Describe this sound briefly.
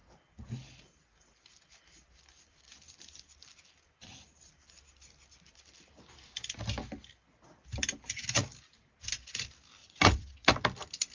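A series of sharp knocks and cracks.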